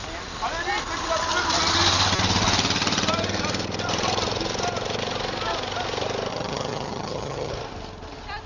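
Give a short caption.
A motor engine running steadily with a low hum and a fast pulse.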